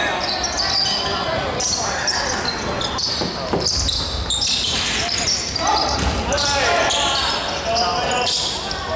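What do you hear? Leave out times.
Basketball bouncing on a wooden court during play, with players' voices calling out, echoing in a large hall.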